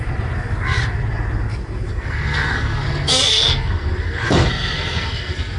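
A few short, harsh bird calls over a steady low rumble from the handheld microphone being moved about, with one sharp knock a little past halfway.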